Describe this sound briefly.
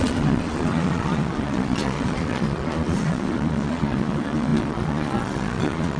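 Heritage electric trolley car running along its track, heard from inside the car: a steady low rumble from the wheels and running gear with scattered light clicks and rattles.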